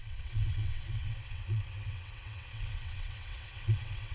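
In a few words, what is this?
forklift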